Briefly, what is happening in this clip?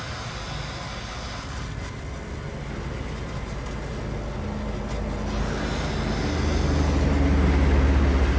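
Gas welding torch hissing steadily as a motorcycle exhaust muffler is welded.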